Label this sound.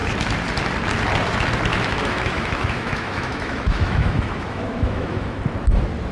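applause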